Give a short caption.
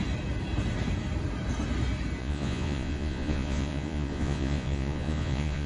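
Cars of a Union Pacific grain train rolling past at close range: a loud, steady rumble with the clickety-clack of steel wheels on the rails.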